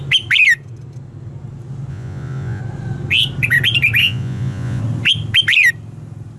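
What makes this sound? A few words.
bulbul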